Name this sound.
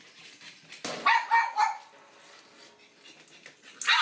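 dog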